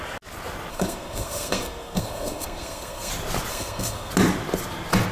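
Risen bread dough being punched and slapped by hand against a flour-dusted stone countertop to knock it back: a series of irregular dull thumps, the loudest about four seconds in.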